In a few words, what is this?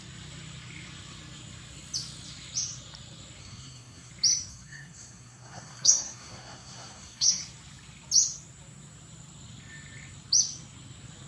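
bird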